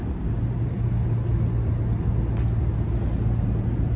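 Cabin noise of a moving car heard from the back seat: a steady low engine and road rumble with a constant low drone.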